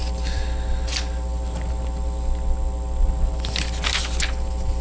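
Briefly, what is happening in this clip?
Low, steady electrical hum on the recording.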